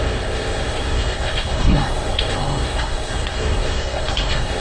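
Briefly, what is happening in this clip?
Computer keyboard being typed on: a few scattered keystrokes with pauses between them, over a steady faint hum.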